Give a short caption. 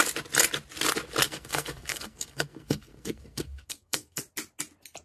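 Slime being pressed, poked and squeezed by hand, making sticky clicking and popping sounds.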